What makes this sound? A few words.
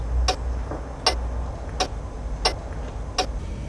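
clock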